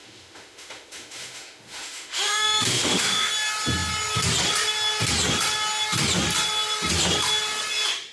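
Collated drywall screw gun running with its motor whining at a steady pitch, driving screws into the ceiling drywall one after another about once a second, starting about two seconds in.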